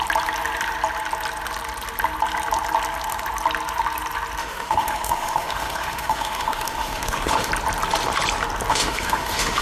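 Cave water ambience: water dripping and trickling, a steady scatter of small drips over a faint steady tone, with a few sharper drips near the end.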